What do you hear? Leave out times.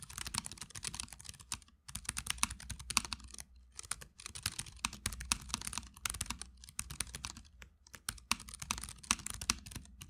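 Fast typing on a Keychron K7 low-profile mechanical keyboard with Brown optical switches, picked up close to the keys: a dense run of key clicks and clacks, broken by a few short pauses.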